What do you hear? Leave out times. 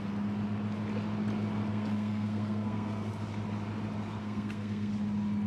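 Motorboat engine running at a steady low hum, with no change in pitch.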